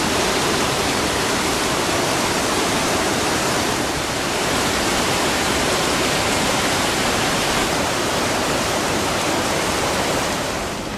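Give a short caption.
Steady rushing of river water over rocks and a small waterfall, an even hiss with no distinct splashes.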